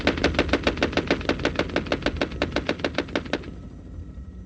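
Combat helicopter's gun firing a sustained automatic burst of armour-piercing rounds, about ten shots a second, getting fainter and cutting off suddenly about three seconds in; a low hum remains after it.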